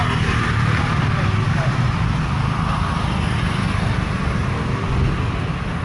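A car engine idling steadily with a low, even rumble, with faint voices in the background.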